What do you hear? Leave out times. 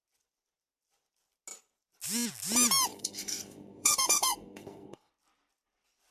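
A toddler's short squealing cries, each rising and falling in pitch.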